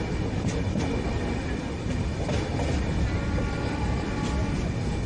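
Coaches of a passenger express train rolling slowly along the track, with a steady rumble and paired clicks about every two seconds as the wheel sets of each bogie cross a rail joint.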